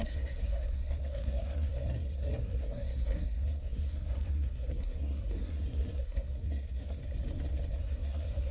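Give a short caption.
Steady riding noise of a bike on a wet, muddy dirt track: a constant low rumble of wind buffeting the camera microphone under a noisy wash of tyres and mud.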